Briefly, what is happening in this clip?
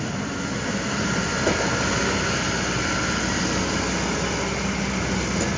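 Kobelco SK200 hydraulic excavator's diesel engine running steadily under working load.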